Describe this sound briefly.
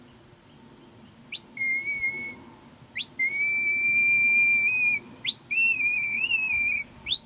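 Shepherd's whistle commands to a herding dog.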